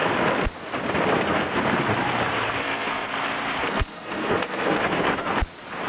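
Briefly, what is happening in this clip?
Aluminum boat pushing through thin broken ice: a steady crackling hiss of ice fragments breaking and scraping along the hull.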